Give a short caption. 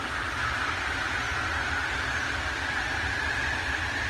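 JFK AirTrain car running along its guideway, heard from inside the car.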